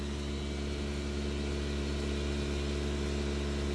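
A motor-driven machine running steadily with a low hum and a hiss.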